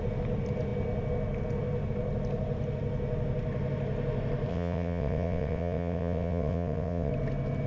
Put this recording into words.
An enormous industrial boat is passing by on the Seine river. This boat is transporting gas and is going to Rouen industrial zone.